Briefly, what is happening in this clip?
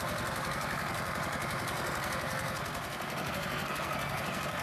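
Kubota walking tractor's single-cylinder diesel engine running steadily under way, a fast even chugging of firing knocks heard close up from the operator's position, its level shifting a few times as the throttle or load changes.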